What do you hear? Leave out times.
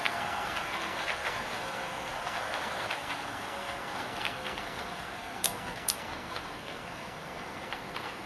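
HO-gauge model electric train running on its track, its motor giving a faint, slowly falling whine made by the homemade PWM controller to imitate a real train's drive sound, over light ticking of the wheels on the rails.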